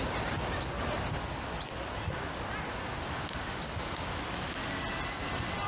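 A bird repeating a short, high call about once a second, six times in all, over a soft steady background hiss.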